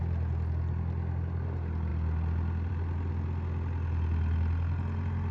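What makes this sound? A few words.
tractor engine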